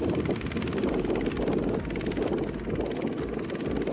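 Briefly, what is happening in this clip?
A two-wheel walking tractor's single-cylinder diesel engine running with a fast, even beat while it works to pull its rice-laden trailer out of the mud, with wind on the microphone.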